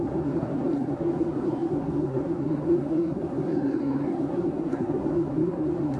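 Steady in-flight cabin drone of a Boeing 757-200 with Rolls-Royce RB211 engines: engine and airflow noise with a strong, even low hum that does not change.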